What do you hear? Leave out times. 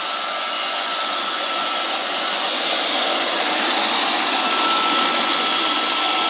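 iRobot Roomba 530 robot vacuum running across a hard wooden floor.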